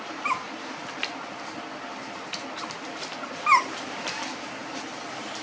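Young puppies whimpering: two short squeaky cries about three seconds apart, the second louder, over steady background noise.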